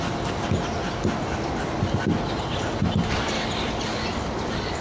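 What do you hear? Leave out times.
Tufted titmouse pecking at a birdseed cake: soft, irregular beak taps, some in quick pairs.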